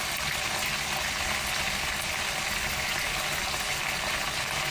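Beef slices frying in a little olive oil in a pan: a steady sizzle with scattered fine crackles, over a low steady hum.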